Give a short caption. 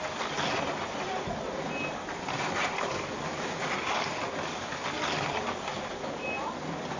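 HO-scale slot cars (Thunderjet 500 type) running laps on a plastic track: a steady whirring hiss of the small motors and pickups, with frequent light clicks and two short beeps.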